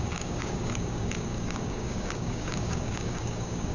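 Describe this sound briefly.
Baby eastern cottontail rabbit chewing a celery stalk.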